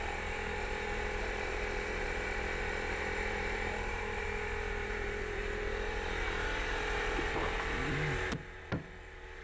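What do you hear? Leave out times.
Metal lathe running with a steady hum.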